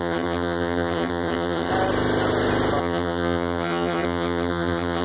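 Engine running steadily at idle, an even, unchanging hum with a fine regular pulse.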